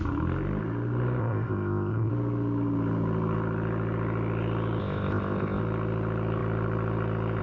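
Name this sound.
car exhaust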